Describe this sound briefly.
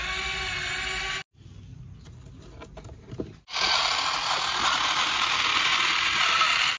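Small electric gear motors of toy RC vehicles whirring steadily under load.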